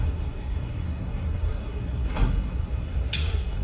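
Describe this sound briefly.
Metal clanks from a seated chest press machine's weight stack during reps: a handful of sharp knocks.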